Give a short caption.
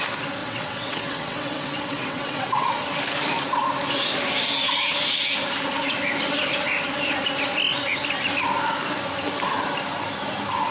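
Outdoor insect and bird ambience: a steady high-pitched insect drone.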